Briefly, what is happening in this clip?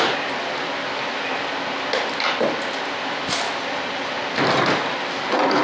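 Scattered sharp knocks and cracks as a composite wing part is worked loose from its mold.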